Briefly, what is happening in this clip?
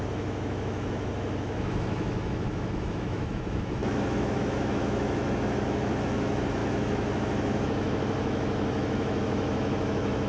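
DB class 601 TEE diesel power car running at a standstill, a steady engine hum with a low drone.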